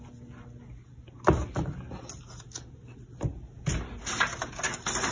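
Handling noises: a sharp knock about one and a half seconds in and a few lighter clicks as a sublimated photo plaque is moved about on brown paper, then crinkly paper rustling over the last two seconds.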